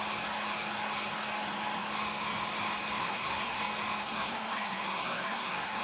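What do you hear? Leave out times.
Handheld hair dryer blowing steadily to dry wet paint, with a steady hum and whine under the rush of air.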